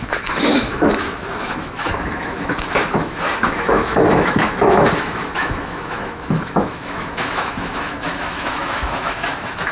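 Scattered knocks, clicks and rustling as a new portable generator is unpacked from its plastic wrap and cardboard, with parts handled and set down.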